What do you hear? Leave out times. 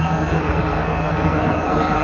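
Asphalt paver's diesel engine running steadily at close range.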